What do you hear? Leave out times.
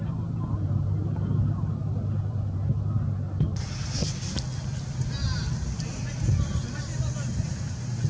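Outdoor football training ambience: a few sharp thuds of footballs being kicked and faint distant shouts of players over a steady low rumble.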